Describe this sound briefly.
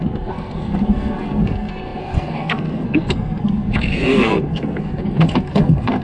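Boat's outboard motor running steadily under way while following a hooked shark.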